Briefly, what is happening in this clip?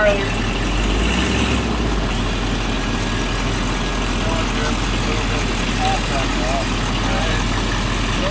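Truck engine idling steadily.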